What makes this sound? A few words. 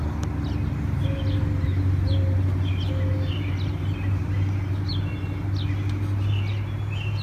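bird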